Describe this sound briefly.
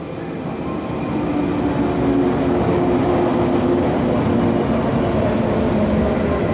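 Yellow electric local train arriving alongside the platform.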